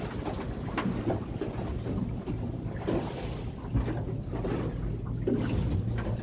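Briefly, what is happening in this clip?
A small boat running over a light swell: a steady low motor hum under wind rush on the microphone.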